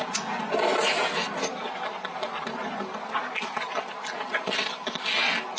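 Close-miked eating sounds: a person chewing saucy skewered food, with many short wet mouth clicks and smacks, and two louder rushes of sound, about a second in and again near the end.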